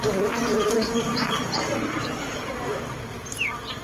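Swarm of honeybees hanging in a cluster on a tree branch, buzzing with a wavering hum that is strongest in the first couple of seconds and thins out toward the end.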